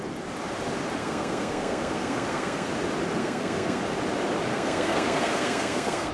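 Ocean surf breaking and washing up the beach, a steady rush that swells to its loudest about four and a half seconds in and then falls away.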